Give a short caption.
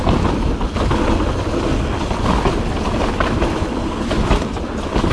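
YT Jeffsy full-suspension mountain bike riding down a rocky dirt trail: tyres rumbling on the dirt, with the bike rattling and knocking steadily over rocks and ruts.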